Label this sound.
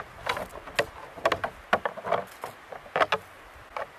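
moose antlers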